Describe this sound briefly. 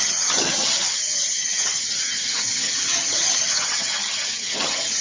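Nylon flysheet rustling and crackling in irregular bursts as it is shaken out and draped over a small dome tent.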